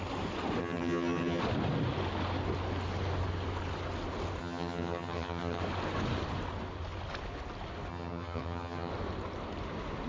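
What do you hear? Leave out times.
Small waves washing against shore rocks, with wind rumbling on the microphone.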